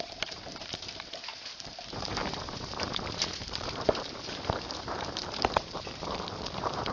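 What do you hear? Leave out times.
Hailstorm: hailstones and rain pelting the forest floor and leaves, a steady hiss full of sharp clicks from individual stones striking.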